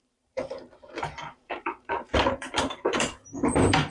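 A run of short knocks and clatters from things being handled off camera in a kitchen, loudest near the end.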